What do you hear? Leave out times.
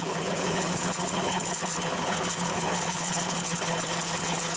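Mini lathe running while a large HSS twist drill in the tailstock drills into a metal billet turning in the chuck.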